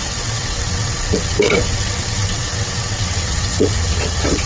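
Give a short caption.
Sliced onions and green chillies frying in hot oil in a pan, a soft steady sizzle with a low hum underneath. A few short clicks sound over it.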